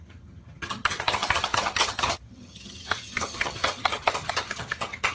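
A small group of children clapping by hand in a small room. A dense round starts about half a second in and stops abruptly, then looser, more scattered clapping runs on until near the end.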